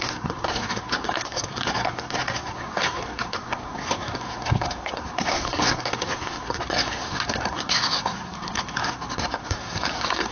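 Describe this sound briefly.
A sheet of origami paper being folded and creased by hand: irregular crackling, rustling and scraping of the paper.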